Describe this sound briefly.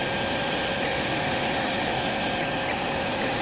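CNC router spindle and its dust extraction running while the router cuts acrylic, a steady whine over loud suction noise.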